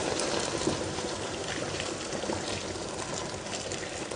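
Boiled water poured in a steady stream from a kettle into a pot of chicken, vegetables and tomato sauce.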